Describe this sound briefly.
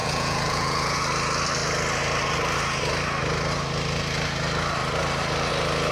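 A petrol-engined power weeder (mini rotary tiller) running steadily under load as its rotating tines dig through soil.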